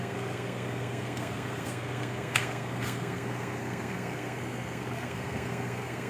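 Steady mechanical hum of running machinery: a low drone with a higher steady tone above it. A sharp click comes about two and a half seconds in, and a fainter one half a second later.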